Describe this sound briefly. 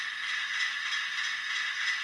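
Hornby OO gauge Class 08 model shunting locomotive running slowly on the track, its motor and gears whirring steadily with a fine rhythmic clatter.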